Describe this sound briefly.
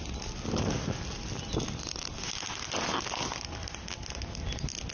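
Small fire of resin-soaked pine fatwood shavings and dry twigs crackling faintly, with many short, irregular pops and ticks.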